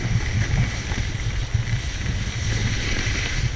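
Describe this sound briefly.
Steady low rumble of a run down a wet-snow slope at about 20 km/h: sliding noise over the snow mixed with wind on the camera's microphone.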